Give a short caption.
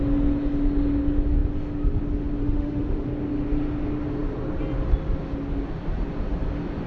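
Boeing 767-300ER twin jet engines running at low power as the airliner taxis, a steady rumble and whine.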